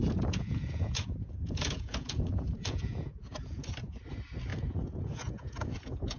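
Irregular sharp clicks and scrapes of a plastic bumper grille and its wire mesh being handled and pressed into place, over a steady low rumble.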